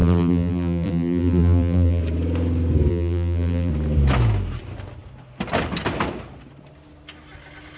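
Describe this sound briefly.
Modified off-road 4x4 trial vehicle engines revving hard, the pitch rising and falling again and again as the vehicle works through mud.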